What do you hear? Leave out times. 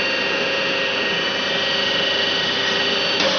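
Special-purpose milling machine running: a steady motor hum with a high ringing whine above it. The hiss on top changes a couple of times as the machine works.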